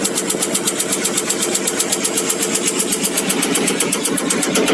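Caterpillar 3412E HEUI injector firing on a diesel injector test bench: rapid, evenly spaced ticks of the injection pulses that start suddenly, over the steady running of the bench's pumps.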